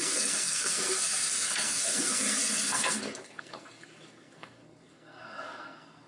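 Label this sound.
water tap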